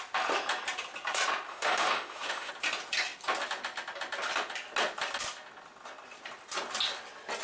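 Plastic parts of an inkjet printer clicking, rattling and knocking as they are worked loose by hand, in irregular sharp clicks with a few louder knocks.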